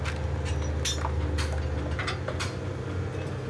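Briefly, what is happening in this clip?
Workshop machinery humming steadily.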